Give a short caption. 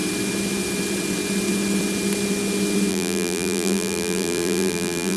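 Raw wideband plasma wave waveform from Voyager 2's plasma wave instrument near Neptune, played as audio.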